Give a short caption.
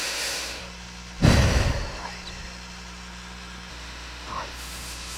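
Breath noises and handling of a corded handheld microphone held at the mouth.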